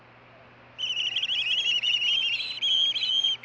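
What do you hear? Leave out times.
Ospreys screaming on the nest: loud, rapid, repeated high-pitched calls from the chicks and the arriving adult.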